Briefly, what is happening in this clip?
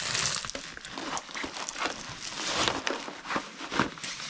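Crinkling of a foil freeze-dried meal pouch and a silver bubble-foil pouch cozy being handled, an irregular run of crackles.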